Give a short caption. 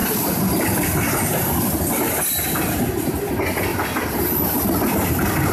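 Loaded CSX coal hopper cars rolling past: a loud, steady rumble of steel wheels on rail, with the clickety-clack of wheels over the rail joints.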